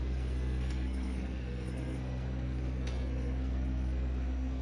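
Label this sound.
traffic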